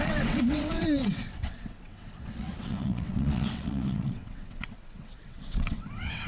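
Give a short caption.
A man yelling and screaming in free fall on a bungee jump, over loud rushing wind buffeting the camera microphone.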